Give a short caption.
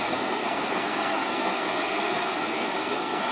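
Handheld gas torch hissing steadily as it heats a seized bolt in a rusty steel flange.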